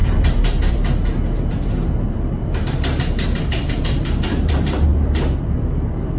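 A cat's paws batting and tugging at the plastic louver of a wall-mounted air conditioner: quick clicking taps, several a second, over a low steady hum. The taps pause briefly about halfway and stop near the end.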